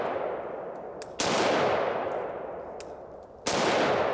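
AR-15 rifle firing 55 grain 5.56 rounds: three single shots about two seconds apart, each followed by a long echo that fades away.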